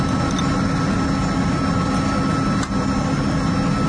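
Steady drone of running machinery in a ship's engine room, a low hum with a thin steady whine on top. A single short click comes about three seconds in.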